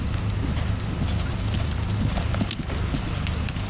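Hooves of a showjumping horse cantering on turf, with a few sharp hoof thuds in the second half as the horse passes close by.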